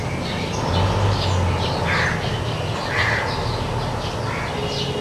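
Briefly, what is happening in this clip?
Birds calling repeatedly in short, scattered calls, over a low steady rumble.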